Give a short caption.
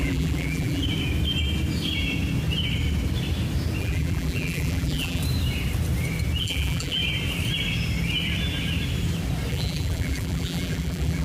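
Outdoor ambience of birds chirping and singing in many short, repeated calls, over a low, steady background rumble.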